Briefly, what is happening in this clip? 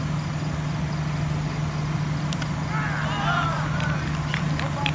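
Open cricket-ground sound through the stream camera's microphone under a steady low hum.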